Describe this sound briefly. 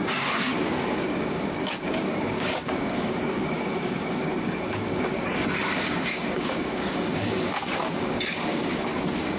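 A long metal spatula stirring chicken curry in a huge iron kadai.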